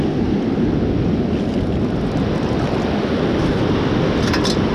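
Steady wash of sea water and surf around a wader, with a few faint clicks near the end.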